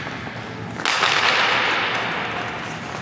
Sound effects > Other
Ice Hockey Sound Library Slapshot2
Taking a fully wound-up slapshot, recorded from defense's perspective.
Action, Ice-Hockey, Sports